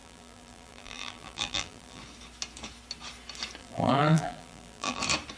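Steel lathe-chuck parts, screws and hand tools clinking and tapping as they are picked up and set down on a workbench, a scatter of short metallic clicks. A brief voiced sound from the man about three and a half seconds in.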